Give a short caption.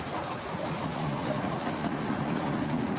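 Miniature railway train running along its track: a steady rumble of wheels on rail, scattered with light clicks.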